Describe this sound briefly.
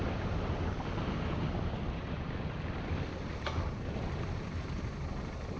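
Steady rumble of wind on the microphone mixed with tyre and road noise from a bicycle being ridden.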